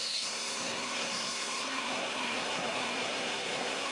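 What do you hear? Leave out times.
Power tool cutting away wood from the back of a floor plank to thin it. It starts a moment in and runs steadily, with a constant motor hum under the noise of the cut.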